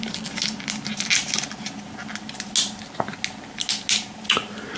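A small folded paper leaflet sealed with tape being pried open and unfolded by hand: irregular crinkling with sharp crackles and clicks, a cluster of louder ones in the second half.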